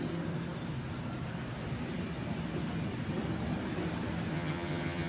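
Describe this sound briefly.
A motor vehicle's engine running with a steady low rumble.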